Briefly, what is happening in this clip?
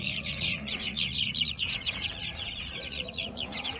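A cage of month-old Pama chicks (young gamefowl chickens) peeping together: many overlapping high, short peeps, each dropping slightly in pitch, in a dense steady stream.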